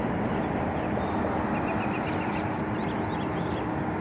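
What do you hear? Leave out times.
Steady outdoor background noise of road traffic, with small birds chirping in short quick runs of high notes and a few thin falling whistles; the church bells are silent.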